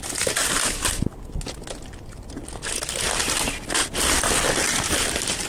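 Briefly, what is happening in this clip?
Dry leaves and twigs rustling and crackling under handling and movement through forest undergrowth.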